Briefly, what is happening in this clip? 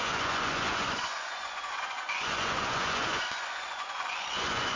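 Corded handheld circular saw cutting old reclaimed wooden boards.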